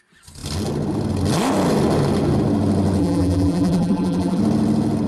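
A vehicle engine starts up and revs once sharply about a second in, then settles into a steady idle that fades out near the end.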